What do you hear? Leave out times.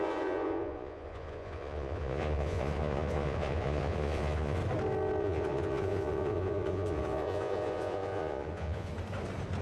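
Diesel freight locomotive sounding its multi-tone air horn in the grade-crossing pattern: two long blasts, one short and a final long one, over the low rumble of the approaching engine.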